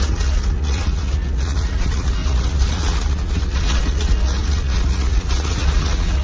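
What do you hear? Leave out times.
A crinkly packaging bag rustling and crinkling as it is handled and unwrapped, over a steady low hum.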